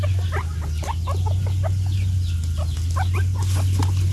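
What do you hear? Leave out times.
Young puppies making short, scattered high squeaks and clicks as they crawl and feed, over a steady low hum.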